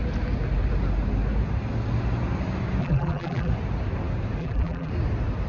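Steady outdoor city ambience: a low rumble of traffic with no single event standing out.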